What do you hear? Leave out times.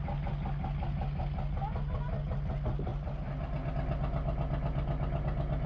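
Fishing boat's inboard engine running steadily, heard from on board, with an even low beat.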